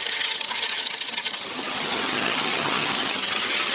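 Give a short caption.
Food-processing machinery running, with dried rice grains rattling across metal conveyors and vibrating trays: a steady, dense hiss like rain with a faint hum underneath.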